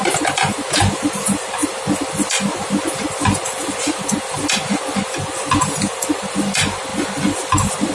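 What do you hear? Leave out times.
Metal knitting needles clicking and tapping against each other as wool is knitted.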